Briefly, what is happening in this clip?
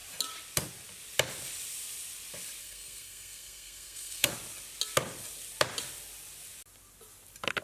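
Food frying in hot oil in a steel wok, stirred with a metal spatula. First minced garlic sizzles while the spatula scrapes and squeaks against the pan. After a short break comes a loud steady sizzle.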